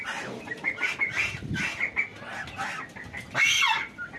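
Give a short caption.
Poultry clucking and peeping in a run of short calls.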